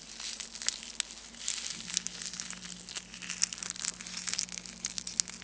Sound effects > Natural elements and explosions
Sausage meat being squished by hand. Recorded in 2009, probably with a Sennheiser ME66 microphone.